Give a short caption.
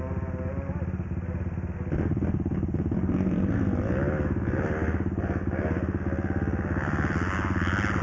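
Dirt bike engines running.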